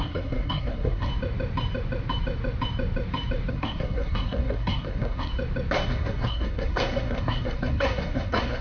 National Chiang Kai-shek Memorial Hall, Taipei - percussion instrument
Students are practicing percussion instrument, Sony PCM D50 + Soundman OKM II